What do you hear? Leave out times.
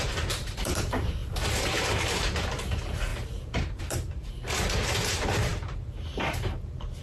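Rustling, with scattered light clicks and knocks, as yarn and other items are handled and set on shelves.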